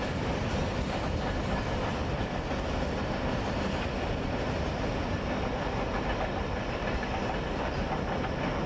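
Freight train rolling past at a grade crossing, a steady rumble of wheels on rail.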